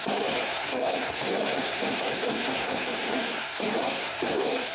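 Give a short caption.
Sliced onions sizzling in hot oil in a metal pot, stirred with a plastic spatula in repeated strokes.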